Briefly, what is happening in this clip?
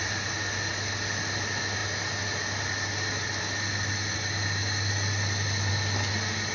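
Steady, even hiss with a low hum underneath: the background noise of the stove where a saucepan of pork is boiling.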